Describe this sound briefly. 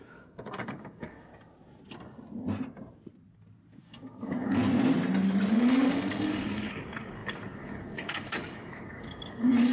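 A homemade electric cargo quadricycle with twin 350 W electric motors pulling away.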